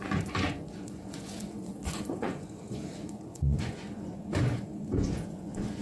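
Hollow plastic knocks and thumps of a washing-up bowl being handled and set down in a sink: a few soft ones at first, then three louder knocks about three and a half to five seconds in.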